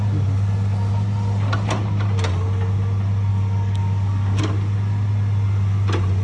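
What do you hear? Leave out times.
Caterpillar log loader's diesel engine running steadily with a strong low hum.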